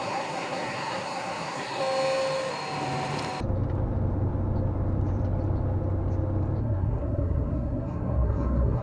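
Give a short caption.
Steady low drone of a Volvo FMX truck heard from inside the cab while driving.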